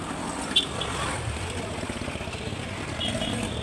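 Background road-traffic noise, with a single sharp click just under a second in.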